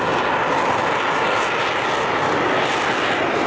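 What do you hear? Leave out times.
Twin jet engines of an F/A-18 fighter roaring steadily overhead during a display flight.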